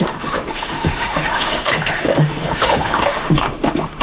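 Two piglets slurping and smacking milk from a shallow feeding tray: irregular wet lapping sounds.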